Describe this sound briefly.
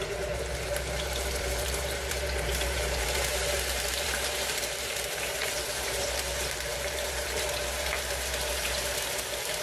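Hot oil sizzling steadily in a frying pan as peeled potato pieces fry, getting slightly louder as more are added, with a steady hum underneath.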